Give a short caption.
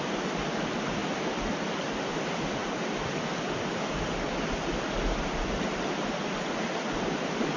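Steady rushing of a fast, shallow mountain creek pouring over a rocky riffle.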